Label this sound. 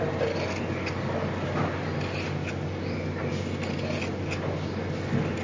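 scissors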